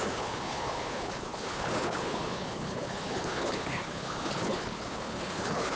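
Small sea waves breaking and washing up the shore in repeated swells, with wind buffeting the microphone.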